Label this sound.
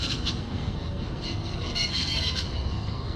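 parakeet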